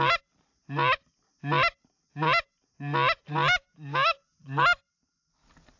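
Canada goose honks: eight loud, single honks about one and a half a second, each breaking upward in pitch at its end. They stop about five seconds in.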